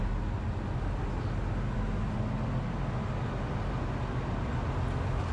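Bizon Rekord combine harvester running with its diesel engine and threshing gear engaged: a steady engine hum under a dense, even mechanical rattle. The sieves are running quietly on newly replaced hangers.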